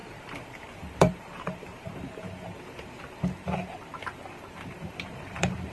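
Close-up chewing and mouth sounds of someone eating a large beef meatball, with scattered sharp clicks, the loudest about half a second in and near the end.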